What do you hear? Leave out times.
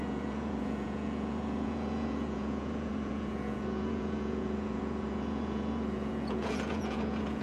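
Kubota BX subcompact tractor's three-cylinder diesel engine running steadily with an even drone.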